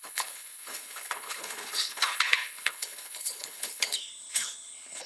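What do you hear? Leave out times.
Shaking out a freshly poured sand mold: scraping and crunching through black foundry sand, with scattered light metallic clinks as the cast-iron muller plow casting is uncovered.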